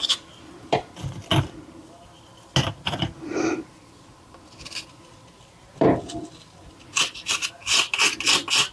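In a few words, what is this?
knife scraping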